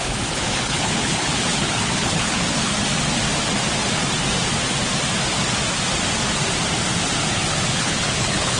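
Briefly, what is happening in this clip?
Waterfall pouring over a rock ledge into a pool, a steady, even rush of falling water. The falls are running with great force, swollen by rain.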